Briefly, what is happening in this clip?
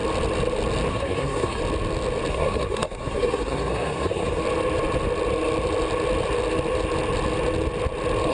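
Steady wind rush and road rumble on an action camera mounted on a road bike's handlebars while riding at speed, with a steady hum running under it.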